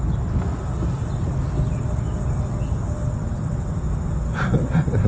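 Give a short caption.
Insects droning steadily at a high pitch.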